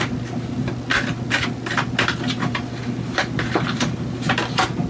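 A tarot deck being shuffled by hand: faint, irregular clicks and taps of cards against one another, over a steady low hum.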